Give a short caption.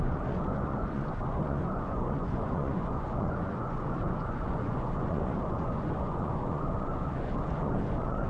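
Steady wind rushing and buffeting over an action camera's microphone on a moving bicycle, heaviest in the low end.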